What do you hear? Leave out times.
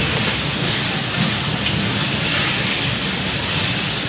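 Steady noisy workshop hiss with a few faint clicks from an HY-B02 charger-plug labeling machine as plugs are loaded into its fixture and wrapped.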